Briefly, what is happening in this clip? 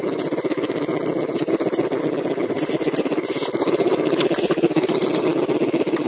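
Bear cubs suckling and humming.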